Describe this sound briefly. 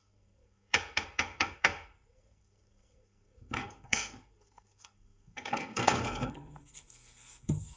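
Bursts of quick clicks and taps with occasional knocks, from a small wrench working the screws of an old rusty hand saw's handle and from parts and tools handled on a workbench.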